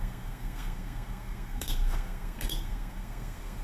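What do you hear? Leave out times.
About four faint, sharp clicks of a computer mouse, spaced unevenly, over a low steady hum.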